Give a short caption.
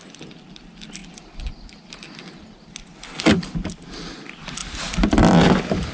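Handling sounds while a caught northern pike is unhooked.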